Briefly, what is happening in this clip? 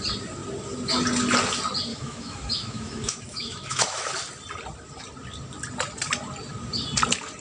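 A hooked fish splashing and thrashing at the surface of a pond as it is played on a rod, in about six separate surges of splashing.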